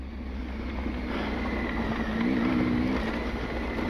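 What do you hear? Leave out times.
Adventure motorcycle riding on a rough dirt trail, its engine running steadily under a low rumble.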